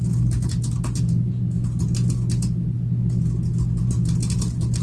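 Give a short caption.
Fast typing on a low-profile computer keyboard, the keys clicking in quick runs.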